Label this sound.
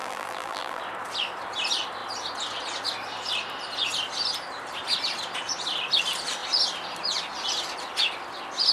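birds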